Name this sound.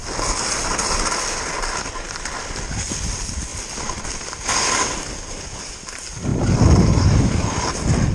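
skis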